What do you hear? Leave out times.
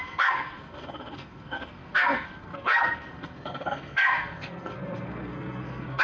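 Small white dog barking in short, sharp barks, about eight of them at irregular intervals, begging for something held out above it.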